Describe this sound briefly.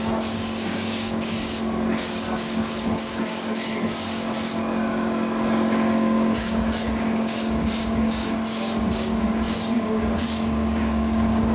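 Compressed-air bedliner applicator gun spraying U-Pol Raptor coating from its screw-on bottle, hissing in repeated bursts. Most are short.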